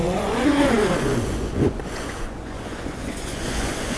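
A man's drawn-out groan, rising then falling in pitch for about a second and a half at the start, over a steady rushing noise that swells near the end as he crawls out through the canvas tipi's door.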